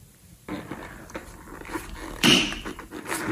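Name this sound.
balloon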